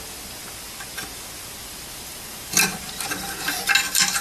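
Screwdriver clicking and tapping against metal parts inside a power supply's chassis while getting at the fuse: a sharp click about two and a half seconds in, then a quick cluster of small clicks.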